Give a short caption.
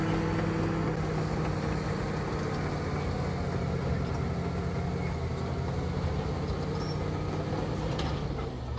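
Caterpillar crawler bulldozer's diesel engine running steadily under load as it works and tracks over dirt, with a fine clatter from the steel tracks.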